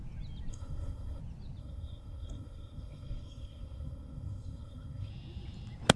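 A golf club striking the ball from the fairway turf: a single sharp click about five and a half seconds in, at the end of a full swing. Before it, faint bird chirps over a low rumble of wind on the microphone.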